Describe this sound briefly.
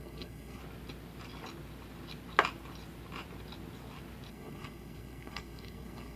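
Close-miked chewing and biting of kimbap, the seaweed-wrapped rice rolls.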